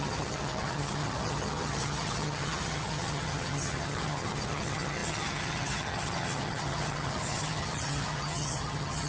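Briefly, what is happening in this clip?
Steady outdoor background noise with a low rumble like distant traffic.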